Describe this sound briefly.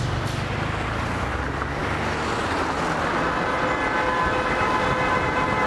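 City street traffic noise, a steady wash of passing vehicles.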